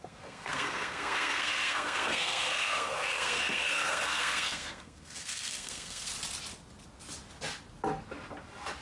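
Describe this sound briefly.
Siegley StS #7 jointer-size bench plane cutting along a pine board.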